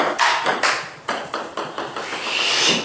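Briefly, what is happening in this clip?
A table tennis rally: the plastic ball clicking back and forth off the bats and a budget Kmart folding table.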